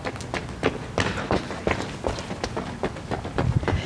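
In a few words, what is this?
footsteps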